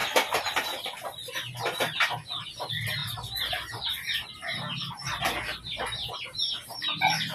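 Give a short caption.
Chickens clucking.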